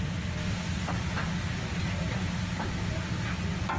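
Liquid from a squeeze bottle hissing and sizzling into steam on a hot teppanyaki griddle over mushrooms and chicken, with a steady low hum underneath. A few sharp clicks come through, the loudest near the end.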